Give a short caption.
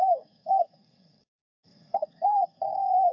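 Spotted dove cooing: a phrase of three or four low coos.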